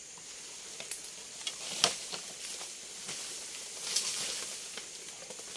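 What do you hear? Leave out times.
Blade strikes chopping bamboo, sharp irregular knocks that come in quick runs.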